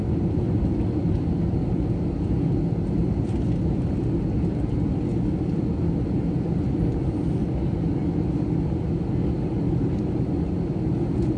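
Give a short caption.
Steady low rumble inside the cabin of a jet airliner taxiing on the ground, with the engines running at idle.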